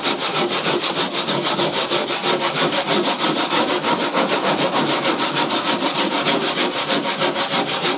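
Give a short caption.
Hand sanding hardened body filler with 36-grit paper on a small sanding block.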